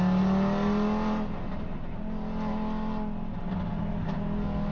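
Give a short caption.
Audi RS3's turbocharged five-cylinder engine heard from inside the cabin.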